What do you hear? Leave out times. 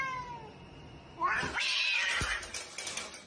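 Domestic cats meowing and yowling.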